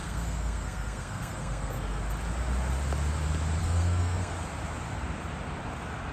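Low engine rumble of a passing vehicle that swells to its loudest about three to four seconds in and then fades, over the steady hum of the city outdoors.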